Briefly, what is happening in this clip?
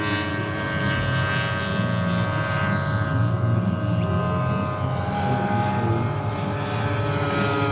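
JetCat turboprop of a 1:3-scale Grob G 120TP model aircraft in flight, driving a five-bladed propeller: a continuous turbine whine with propeller drone.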